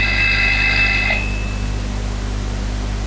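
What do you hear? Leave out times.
Sample alarm sounds from Atomic Alarm Clock played on a computer. First the Alarm.wav sound.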